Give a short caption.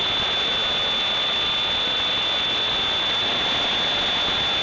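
FPV model aircraft's motor and propeller heard through the onboard camera's microphone: a loud, continuous buzzing whine whose pitch drifts slowly up and down with throttle, over a steady high-pitched tone and hiss.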